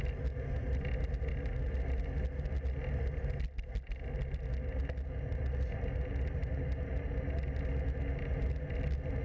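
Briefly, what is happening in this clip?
Wind buffeting the microphone of a handlebar-mounted camera on a road bike in motion: a loud, steady low rumble that barely changes.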